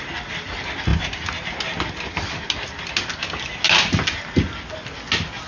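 French bulldog panting, with a few light clicks and a sharp knock about three and a half seconds in.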